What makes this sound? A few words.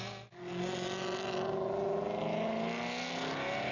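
car engine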